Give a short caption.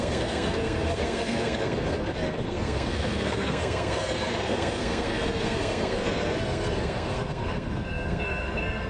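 Covered hopper cars of a Norfolk Southern grain train rolling past at close range, wheels and trucks running steadily over the rails.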